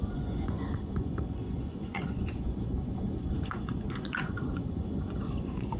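Spoon clicking and tapping against a glass cup while scooping soft cider jelly: a few scattered, faint clicks, the two loudest a little under four seconds in and just after four seconds. Otherwise near silence.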